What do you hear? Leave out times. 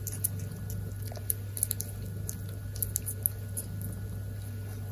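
Nursing kittens suckling, making soft, irregular wet smacking and clicking sounds over a steady low hum.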